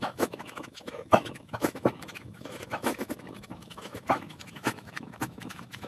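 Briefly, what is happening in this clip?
A person eating chilli-hot noodles fast: irregular slurps, chewing and breaths in quick succession, fairly quiet.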